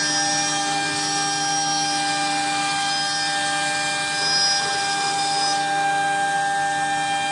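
NDG mini CNC router spindle running at speed, its end mill cutting a groove into a wood board: a steady high-pitched whine over the rasp of cutting, with a higher whine that comes and goes as the machine moves.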